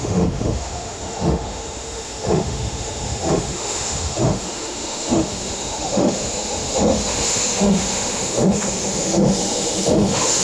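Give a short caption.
BR Standard Class 4MT 2-6-0 steam locomotive No. 76084 working a train past.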